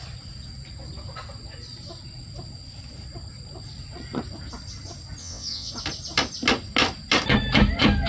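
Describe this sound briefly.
Small hammer nailing bamboo slats to a bamboo frame.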